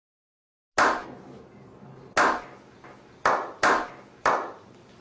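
A slow clap: single hand claps with a ringing tail, the first about a second in after silence, then spaced more than a second apart and coming quicker near the end.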